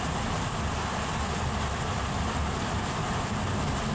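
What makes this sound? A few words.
rain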